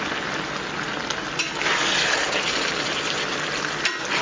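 Pork belly, sauerkraut, potatoes and glass noodles sizzling steadily in a wok while being stirred with a spatula. Two sharp clicks, likely the spatula striking the wok, come about one and a half seconds in and again near the end.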